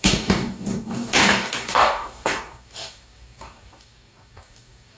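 A plastic resin vat from a resin 3D printer handled and set down on a countertop: a quick run of knocks and clatter in the first two and a half seconds, then a few faint clicks and rubbing as a gloved hand wipes inside it with a paper towel.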